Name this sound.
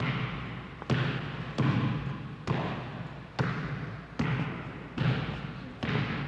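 basketball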